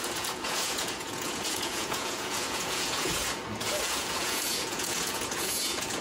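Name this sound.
cats rustling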